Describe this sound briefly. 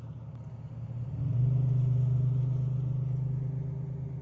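Truck engine running close by.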